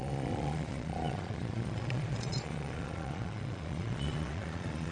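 Steady low drone of a motor vehicle engine running, with a couple of light metallic clinks about two seconds in.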